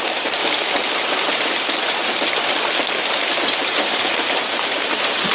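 Burning fuel cell of a paper sky lantern, a steady hiss with faint scattered crackles as it heats the air inside the lantern.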